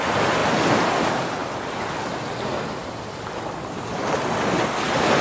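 Ocean surf: waves breaking and washing up a beach, a steady rushing wash that swells near the start and again near the end.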